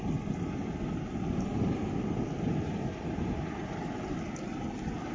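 Steady low noise of a Ro-Ro passenger ferry's engines running as it moves slowly past, mixed with wind buffeting the microphone.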